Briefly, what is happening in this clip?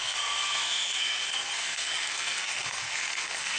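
Audience applauding, with a few high whistles over the clapping.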